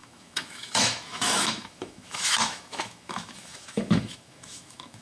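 Paper being handled and cut on a plastic sliding paper trimmer: a string of short scrapes, rustles and knocks as the striped sheet is shifted under the cutting rail and the blade is run along it. The sharpest sound comes a little over half a second in and a heavier knock about four seconds in.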